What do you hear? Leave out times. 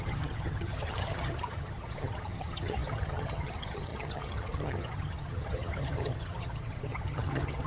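Flooded spate river flowing and trickling steadily around a wading angler.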